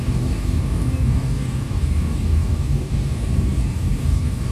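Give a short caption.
Bus running along a road, heard from inside the cabin.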